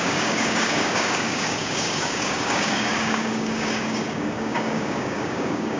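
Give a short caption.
Overhead magnet crane running on its rails: a steady mechanical rumble with a hum from its drive that comes and goes in stretches, and a few sharp clanks of scrap metal.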